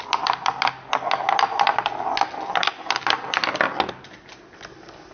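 A small ball bouncing down a board studded with metal beer bottle caps, a quick irregular run of light metallic clicks that dies away about four seconds in.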